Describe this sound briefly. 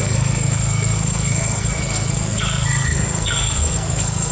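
Forest ambience: a steady high-pitched insect drone.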